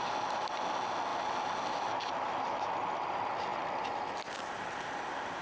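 Tour coach engine running as the bus moves past close by, a steady hum with road traffic; it eases off slightly about two-thirds of the way through.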